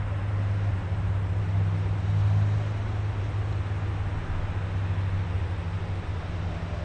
Olsztyn, UWM, Weta - Cathedral veterinary